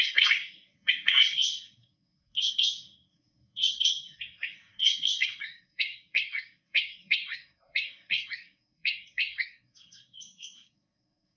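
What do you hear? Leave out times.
Caged quails calling.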